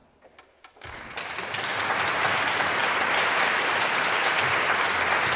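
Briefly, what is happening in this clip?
Concert audience applauding.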